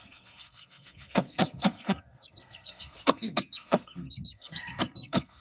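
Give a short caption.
Farmyard fowl calling: a steady stream of short, high chirps and peeps with clucking among them.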